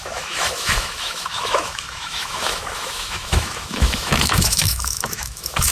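A bass swung aboard lands on a boat's deck with a cluster of heavy thumps and flopping about four seconds in. Before that there are softer scattered knocks and rustles.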